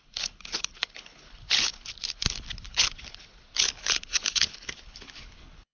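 Irregular rustling and tearing of vegetation, in quick uneven bursts, cut off abruptly about five and a half seconds in.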